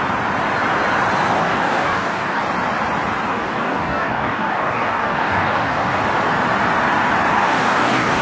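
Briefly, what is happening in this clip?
Steady car road and traffic noise.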